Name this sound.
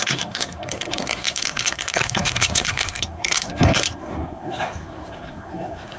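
plastic bag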